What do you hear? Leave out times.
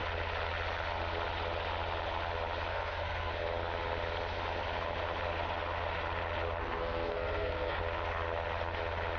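Coast Guard search-and-rescue helicopter hovering, with a loud, steady, unbroken rotor and engine drone.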